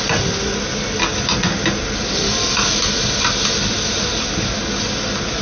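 Onion halves and carrot pieces sizzling as they brown in beef dripping in a stainless steel frying pan, with metal tongs clicking against the pan as they are turned, mostly in the first half.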